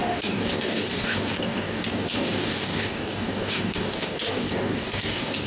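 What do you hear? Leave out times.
A large heap of burning matchsticks.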